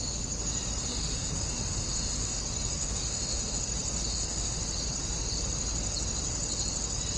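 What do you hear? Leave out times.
Insects chirring steadily.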